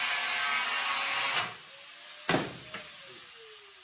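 Aerosol can of expanding foam spraying with a loud rasping hiss for about a second and a half. A sharp knock follows, then a whistle-like tone that slides down in pitch.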